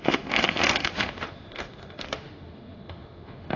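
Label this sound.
foil pouch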